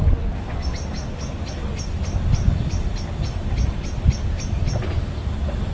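A quick, even series of short high chirps, about four a second, starting about half a second in and stopping about four and a half seconds in, over a low outdoor rumble.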